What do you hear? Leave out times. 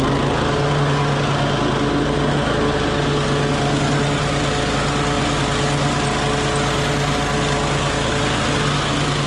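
Walk-behind lawn mower's small engine running steadily while mowing grass.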